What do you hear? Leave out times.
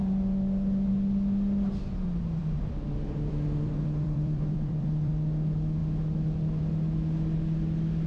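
Nissan Silvia PS13's engine heard from inside the cabin while cruising on a highway.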